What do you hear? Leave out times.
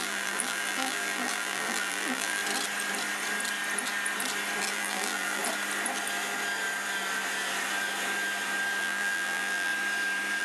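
Electric meat grinder running steadily as it grinds cooled boiled chicken breast.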